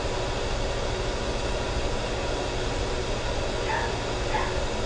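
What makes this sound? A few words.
dog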